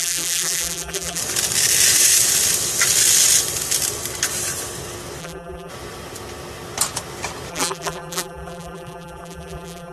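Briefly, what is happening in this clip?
Tiny solder balls poured from a small glass vial and rolling across a steel BGA reballing stencil as the jig is tilted and shaken.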